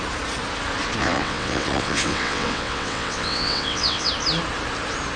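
Honeybee colony humming steadily over an open hive box as a frame is lifted out, with a short knock at the very start and a few quick high chirps about four seconds in.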